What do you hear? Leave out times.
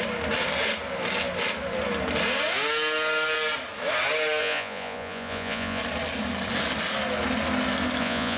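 Drag-racing snowmobile engines running loud.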